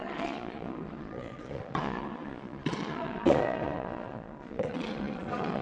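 Soft tennis balls being hit by rackets and bouncing on the court: four sharp pops spread over a few seconds, the third the loudest, ringing in a large indoor hall. Players' voices carry underneath.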